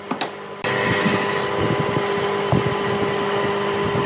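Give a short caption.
Wooden mallet knocking wooden legs into the pine top of a cabinet, a quick series of sharp knocks.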